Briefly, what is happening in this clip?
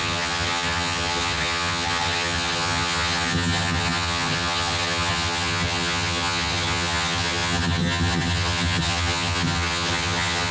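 Water running steadily down a small rock cascade in a garden water feature, trickling and splashing over stones. A few dull low bumps break in.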